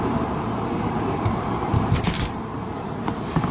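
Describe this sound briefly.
Knife cutting through raw daikon radish.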